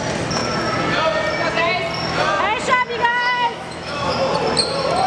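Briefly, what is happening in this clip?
Basketball bouncing on a hardwood gym court amid the bustle of a game: short high squeaks from sneakers and indistinct shouts and chatter from players and spectators, echoing in a large gym.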